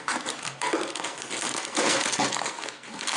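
Cardboard LEGO box being torn open by hand along its perforated tab, a run of sharp tearing cracks. From about three seconds in comes a dense rustle of the plastic parts bags crinkling as they are pulled out.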